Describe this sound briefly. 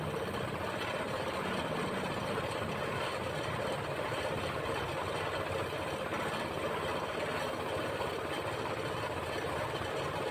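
Compressed-air spray-painting equipment running steadily: a motor-like drone with air hiss that holds an even level and does not break off.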